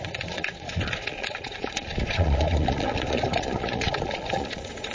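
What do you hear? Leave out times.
Water noise picked up by a camera underwater: a muffled, uneven rushing with slow swells in the low end and many small clicks and crackles throughout.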